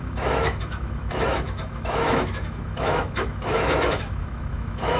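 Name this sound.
winch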